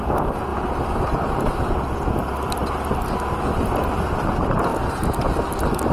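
ATV running as it drives along, with wind noise on the microphone.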